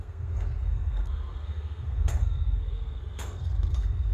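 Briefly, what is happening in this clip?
Steel chisel knocked against the stuck brass cartridge nut of a concealed push-type flush valve.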